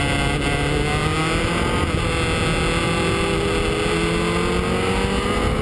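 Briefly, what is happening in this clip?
Kawasaki ZX-9R's 899 cc inline-four at full throttle, heard from a front-mounted camera over heavy wind noise. The engine note climbs steadily and drops sharply at each upshift.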